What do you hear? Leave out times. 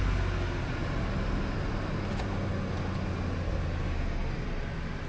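Ford E250 van's Triton V8 started.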